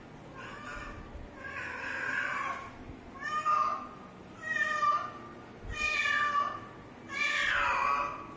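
Kitten meowing over and over, about seven short calls roughly a second apart, growing louder as they go.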